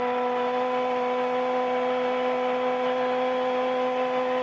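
A Spanish-language football commentator's long drawn-out "goool" goal call: one shout held on a steady pitch, lifting slightly near the end, over crowd noise.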